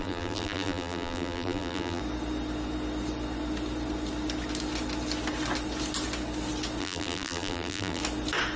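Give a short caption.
A utensil cuts into and scrapes a meatloaf in a disposable aluminium foil pan, and a slice is served onto a paper plate. Scattered sharp clinks and scrapes.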